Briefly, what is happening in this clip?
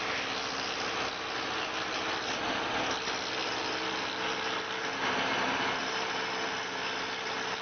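Table-mounted woodworking cutter running steadily under load, its spinning bit cutting a profile along a wooden board as the board is fed through past spring-loaded hold-downs.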